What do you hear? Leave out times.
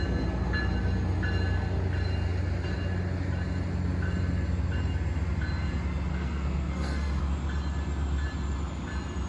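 MARC commuter train passing at close range.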